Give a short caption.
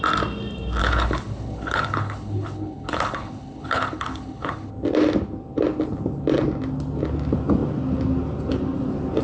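A person biting and chewing crunchy slate sticks: irregular sharp crunches and snaps.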